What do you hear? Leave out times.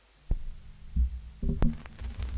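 Low hum with crackling static and scattered sharp clicks.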